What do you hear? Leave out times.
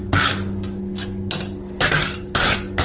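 A few hammer blows on the anvil.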